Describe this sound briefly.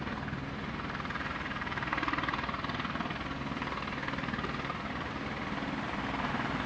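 Helicopter rotor and turbine engine running steadily close by, a continuous low hum under the whirr of the blades.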